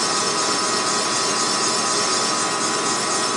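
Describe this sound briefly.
Metal lathe running and cutting an aftermarket STIHL MS 660 chainsaw cylinder: a steady machine hum with a constant whine.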